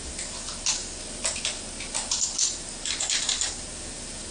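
Computer keyboard keys pressed in a faint, irregular run of light clicks, a dozen or more, bunched between about one and three and a half seconds in.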